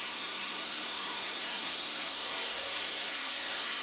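Artificial lightning from a 1.5-million-volt spark apparatus: electric sparks arcing from a pointed electrode with a steady hissing buzz.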